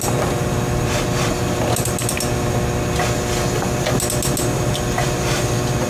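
Socket ratchet clicking in four short bursts of rapid clicks about two seconds apart, as the wrench is swung back between pulls while turning the crankshaft by hand toward top dead centre. A faint steady hum runs underneath.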